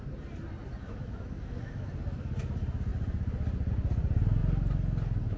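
A motorcycle engine passing close by, growing louder to a peak near the end and then beginning to fade.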